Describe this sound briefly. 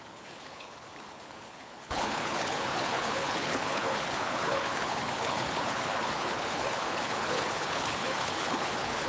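Rain falling on a tiled patio and garden.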